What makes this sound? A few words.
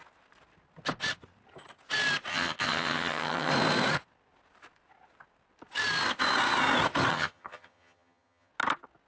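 electric drill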